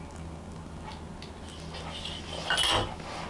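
A ruler set down on a glass tabletop: one brief clatter about two and a half seconds in, over a steady low hum.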